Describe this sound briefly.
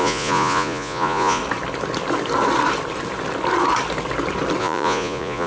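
A metal spoon stirs and scrapes thick chicken curry in an aluminium pressure-cooker pot, with repeated clinks and scrapes against the pot.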